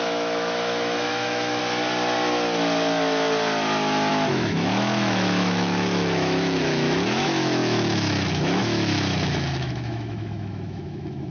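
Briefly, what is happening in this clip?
Pickup truck engine at full throttle pulling a weight-transfer sled.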